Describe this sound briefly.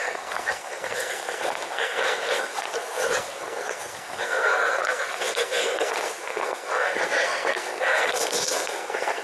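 Footsteps on a dry dirt path: irregular crunches and scuffs throughout, with the walker's breathing.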